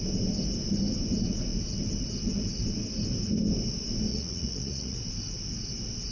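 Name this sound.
thunder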